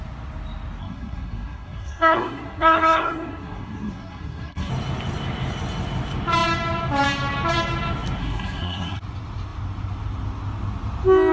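Diesel freight locomotives sounding their two-tone air horns over the rumble of their engines, in three separate clips: two blasts about two seconds in, a run of short toots on alternating notes from a Class 66 around the middle, and one blast near the end from a Colas Rail Class 70.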